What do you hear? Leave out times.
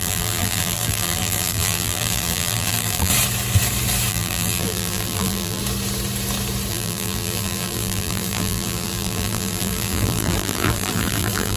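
Shrimp, ground pork and sliced onion sizzling in a frying pan while a spatula stirs and scrapes, over a steady low hum.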